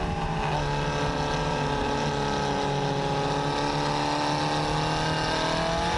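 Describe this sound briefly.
Formula Junior single-seater's engine at racing speed, heard on board.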